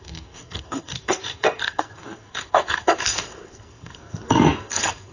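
Scissors snipping through an SD card's card-and-plastic retail package, a quick run of short cuts over the first three seconds or so. About four and a half seconds in comes a louder rustle as the package is handled.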